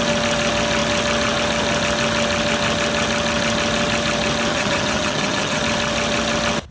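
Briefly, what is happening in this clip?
2004 Volvo S60's 2.4-litre inline-five engine idling steadily with the A/C on, heard close up from the engine bay, with two steady whine tones over the running noise.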